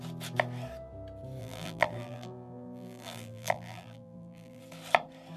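Chef's knife slicing down through a halved onion and knocking on a bamboo cutting board. There are four cuts about a second and a half apart, each a short crunch followed by a sharp knock of the blade on the wood.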